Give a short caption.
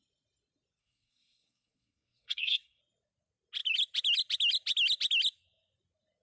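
Sooty-headed bulbul (kutilang) calling loudly in bursts.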